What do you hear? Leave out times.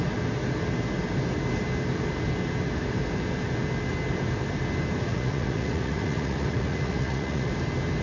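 Steady cabin noise of a Boeing 717 in flight, heard from inside the cabin: a constant low rumble from its two rear-mounted Rolls-Royce BR715 turbofans and the airflow, with a faint steady hum on top.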